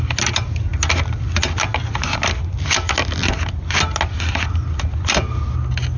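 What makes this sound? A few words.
hand tools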